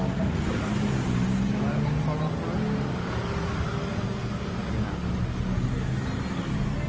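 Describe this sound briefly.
Steady city street traffic, with people's voices talking over it through the first two-thirds or so.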